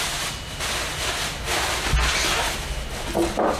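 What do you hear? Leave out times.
Clear plastic bag and stretch wrap rustling and crinkling as a new PC tower case is unwrapped.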